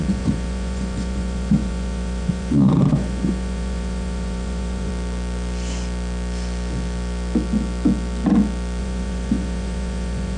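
Steady electrical mains hum on the room's sound system, with a few soft bumps and knocks. The loudest bump comes about three seconds in, and a small cluster follows near eight seconds.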